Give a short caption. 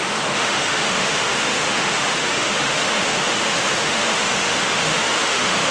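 Steady, even rush of a tall waterfall falling down a cliff face.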